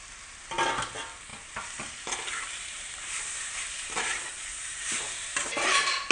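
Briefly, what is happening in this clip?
Onion masala sizzling in a metal kadai on a gas flame while mashed boiled potato is stirred in with a metal spatula.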